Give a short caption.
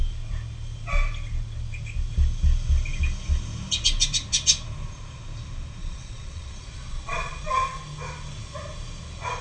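Felt-tip permanent marker rubbing and squeaking on paper as an area is coloured in black.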